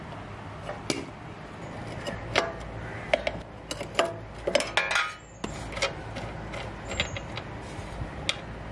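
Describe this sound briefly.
Metal tools clinking and knocking on a Royal Enfield Classic 500's rear axle as it is undone and driven out with a steel rod.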